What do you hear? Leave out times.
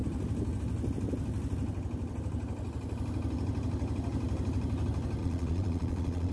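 Engine of a wooden river passenger boat running steadily under way, a loud, even low drone.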